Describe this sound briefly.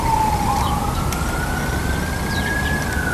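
A siren wailing.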